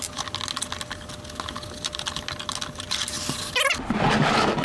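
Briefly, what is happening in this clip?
Cardboard box and packaging being handled and opened: a run of scrapes, clicks and knocks.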